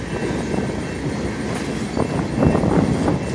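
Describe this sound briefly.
Freight train of hopper cars rolling past, with gusty wind buffeting the phone's microphone.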